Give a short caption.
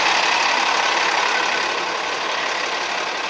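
A city bus passes close by.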